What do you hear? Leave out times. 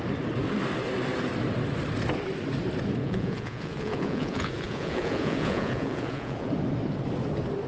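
Stand-up jet ski engine running in the shallow surf as the craft is launched and ridden out, with breaking waves and wind buffeting the microphone.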